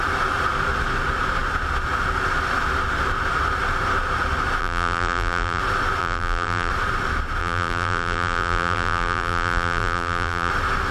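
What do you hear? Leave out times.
Motorcycle cruising at a steady speed: a constant engine drone with wind and road noise rushing over the microphone, unchanging throughout.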